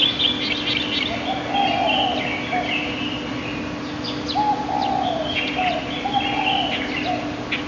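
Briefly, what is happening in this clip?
Morning birdsong.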